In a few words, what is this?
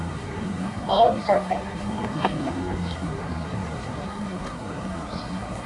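street ambience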